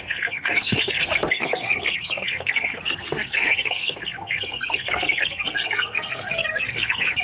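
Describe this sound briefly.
A flock of young Barred Plymouth Rock chickens chirping and clucking non-stop as they feed from troughs.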